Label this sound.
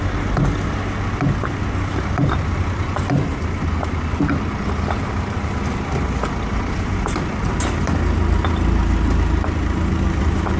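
backhoe loader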